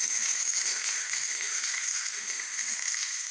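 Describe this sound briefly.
Whole marinated chicken sizzling in oil in a frying pan: a steady hiss with scattered small pops and crackles as the remaining cooking liquid boils off.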